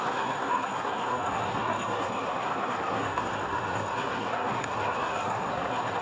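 Military transport helicopter hovering overhead with a load slung on a long cable, its rotor and turbine making a loud, steady noise with a thin high whine.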